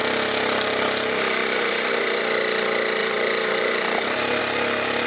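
12-volt portable car tyre air compressor running steadily, its small electric motor and piston pump giving a continuous buzzing drone. Its hose outlet is blocked by a finger, so it is working against rising back-pressure.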